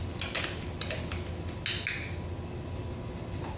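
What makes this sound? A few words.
clicker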